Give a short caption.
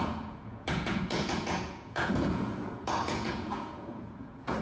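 Hammer blows on a metal rod set on the shaft of a window air-conditioner fan motor clamped in a vise, knocking the motor apart to replace its noisy bearing. Sharp metallic taps come in about five quick runs of several strikes each, with short pauses between.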